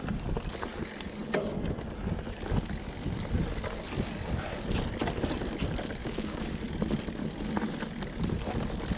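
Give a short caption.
Mountain bike riding fast down a dirt singletrack: steady rumble of tyres and wind, with frequent knocks and rattles as the bike goes over bumps.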